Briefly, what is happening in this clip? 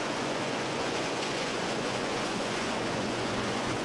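Rough surf and breaking waves, with wind on the microphone: a steady, even wash of water noise.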